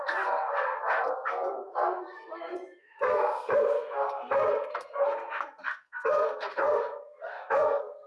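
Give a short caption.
Dogs barking in an animal shelter's kennel block: a near-continuous run of barks from several dogs.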